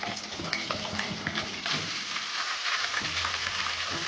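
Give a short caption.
Whole boiled eggs frying in hot oil with turmeric and chili in a metal karai, sizzling steadily.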